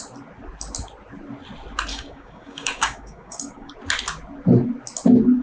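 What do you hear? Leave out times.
Scattered clicks of a computer mouse and keyboard keys while editing text.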